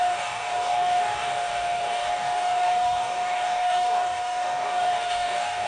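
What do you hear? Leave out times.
Erector set merry-go-round model running: its small electric motor and gear train give a steady hum-like whine.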